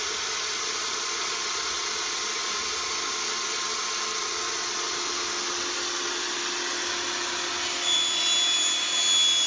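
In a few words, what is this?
table saw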